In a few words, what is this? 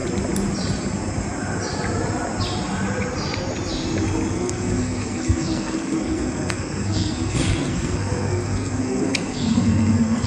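insects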